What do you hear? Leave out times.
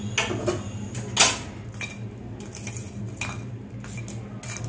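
A perforated metal spatula clinks and scrapes against a small steel bowl while lumps of hot charcoal in it are pushed into place. There are a few sharp knocks.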